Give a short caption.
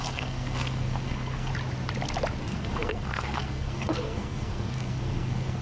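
Hooked carp splashing at the surface close to the bank as it is played toward a landing net: a handful of separate water splashes and slaps over a steady low hum.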